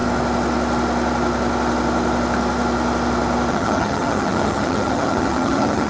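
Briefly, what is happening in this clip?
Bulldozer diesel engine idling steadily at a constant pitch.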